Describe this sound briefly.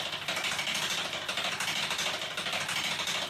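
A homemade spinning magnet-engine rig, turned through a bicycle ratchet, running at a steady speed with a fast, continuous mechanical clatter of rapid clicks and rattling.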